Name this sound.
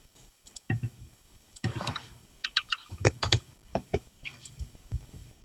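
computer keyboard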